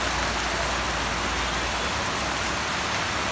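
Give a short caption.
Heavy rain pouring down on a road, a steady hiss throughout, with vehicles driving past on the wet road and a low engine hum under the rain at times.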